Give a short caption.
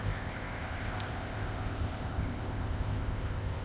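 Steady outdoor traffic rumble, strongest in the low end.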